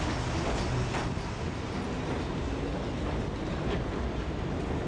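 New York City subway train on the elevated J/M line running past with a steady rumble of wheels on rail. A few faint clicks come through, about a second in and again near four seconds.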